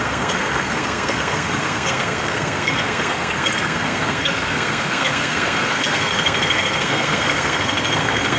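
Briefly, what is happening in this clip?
Heavy rain falling on a city street, with traffic passing.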